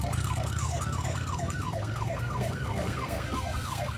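A police-style siren sounding in a fast repeating cycle, its pitch falling on each sweep about three times a second, over a low steady rumble.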